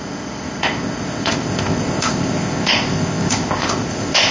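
A series of about seven sharp clicks and taps, irregularly spaced, over a steady low hum: small handling noises of hand work on the car.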